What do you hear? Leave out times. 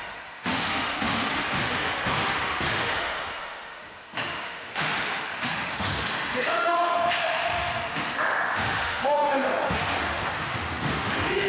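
A basketball bouncing on a wooden gym floor among players' shouts, all echoing in a large hall.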